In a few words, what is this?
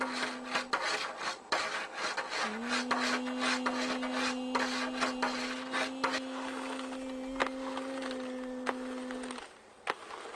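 humming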